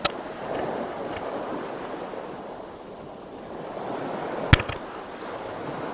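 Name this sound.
sea waves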